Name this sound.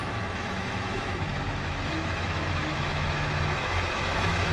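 machinery engine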